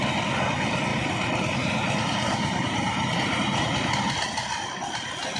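Engines of two concrete mixers running steadily, with the drums turning. The deep engine noise drops off about four seconds in.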